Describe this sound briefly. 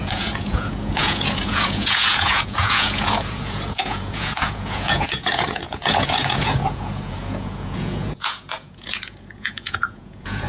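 Kitchen preparation sounds: utensils and containers clicking and knocking, a spatula or whisk scraping through a thick milk-and-cornstarch mixture in a saucepan, and liquid egg white pouring into a glass bowl, over a steady low hum.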